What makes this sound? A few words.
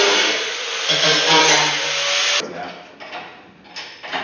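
angle grinder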